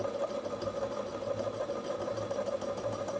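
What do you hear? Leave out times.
Holbrook C8 metalworking lathe running with the feed engaged through its gearbox: a loud, steady gear whine over a pulsing mechanical hum.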